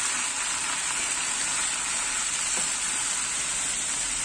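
Marinated chicken breast pieces sizzling steadily in oil in a non-stick frying pan.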